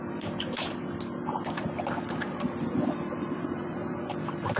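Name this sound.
computer keyboard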